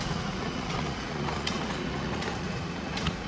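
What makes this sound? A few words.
electric motor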